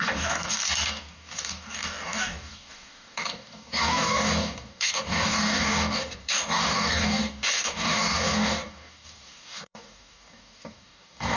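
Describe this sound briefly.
A steel double chisel bit file being pushed by hand across a chainsaw chain's cutter, square-grinding the tooth.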